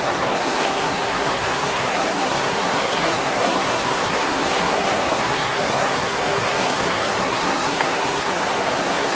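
A river flowing: a steady, even rush of running water, which cuts off suddenly near the end.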